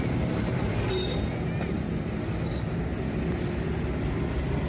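Steady low rumbling background noise at an even level, with one faint click about two seconds in.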